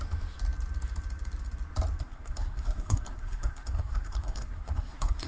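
Typing on a computer keyboard: irregular keystrokes in short runs, over a low steady hum.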